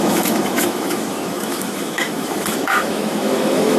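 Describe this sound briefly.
A Hot Wheels blister pack being torn open by hand: the cardboard backing card ripping and the clear plastic blister crackling.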